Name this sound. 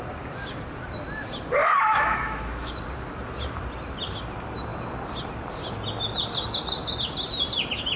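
coyote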